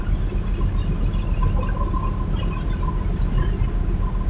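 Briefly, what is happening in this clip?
Fishing boat's engine running with a steady low rumble, heard from on deck.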